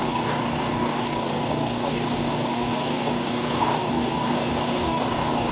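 A small engine running steadily at a constant speed, an even hum with no change in pitch or loudness.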